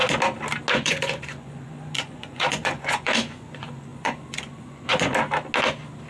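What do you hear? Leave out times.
Tech Deck fingerboard being flicked and landed on a wooden tabletop.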